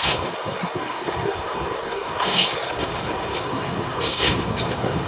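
A man slurping instant fried noodles (mie goreng) into his mouth: four short, sharp slurps.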